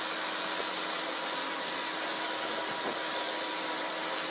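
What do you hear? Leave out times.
Articulated dump truck's diesel engine running hard, heard as a loud steady rushing noise with a constant whine.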